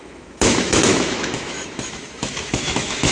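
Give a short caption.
Fireworks salute.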